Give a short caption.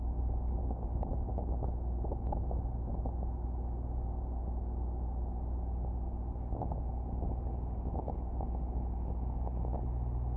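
A ship's engine running with a steady low rumble.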